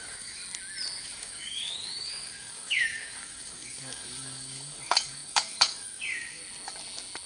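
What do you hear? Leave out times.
Forest ambience.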